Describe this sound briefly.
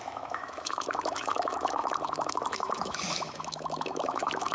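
Air blown through a plastic drinking straw into a cup of water, bubbling continuously.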